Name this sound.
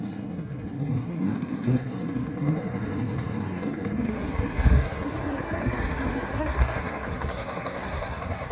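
snowmobile engine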